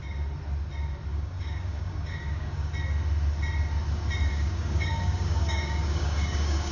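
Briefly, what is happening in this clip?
Amtrak Genesis diesel locomotive arriving at a platform.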